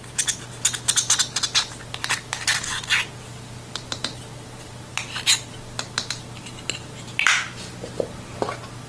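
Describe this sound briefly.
Small plastic eyeshadow compacts clicking and tapping, with bursts of rapid scratching as the pressed eyeshadow powder is scraped and crumbled out of the pans.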